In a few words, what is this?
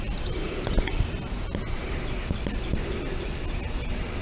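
outdoor ambience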